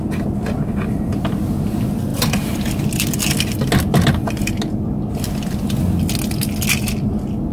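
Scattered clicks, taps and rattles of hands working at the plastic glovebox and trim under a Hyundai Galloper's dashboard to reach the cabin air filter, with keys jingling now and then, over a faint steady low hum.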